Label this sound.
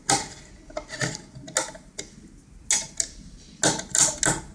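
tool handling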